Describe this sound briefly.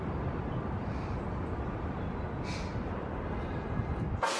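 A New York City 7 train of R188 subway cars rumbling slowly along the elevated platform.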